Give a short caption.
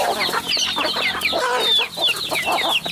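A flock of half-grown chickens peeping and clucking continuously as they feed, many short high calls overlapping one another.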